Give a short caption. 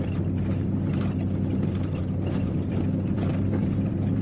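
Chevrolet Silverado pickup's engine droning steadily from inside the cab as it drives a rough gravel road, with scattered knocks and rattles from the rough surface.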